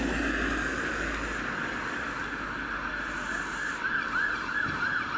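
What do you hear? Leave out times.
Fire engine siren: a rising wail held steady.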